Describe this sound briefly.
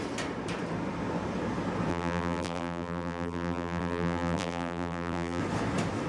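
LXTP 5000 root vegetable peeling and washing machine running with a steady mechanical hum and rattle. Scattered knocks and clatter run through it as potatoes are tipped from a sack into its stainless steel hopper.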